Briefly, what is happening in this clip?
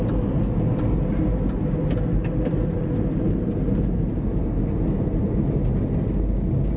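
Car road noise heard from inside the cabin while cruising on a highway: a steady low rumble of tyres and engine, with a faint steady hum.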